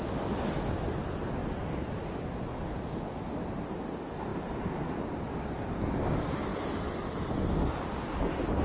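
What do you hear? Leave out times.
Sea surf washing against rocks, with wind buffeting the microphone: a steady rushing noise.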